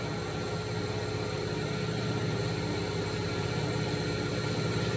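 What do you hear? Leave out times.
Wood copy lathe's electric motor running with a steady hum, growing a little louder over the stretch.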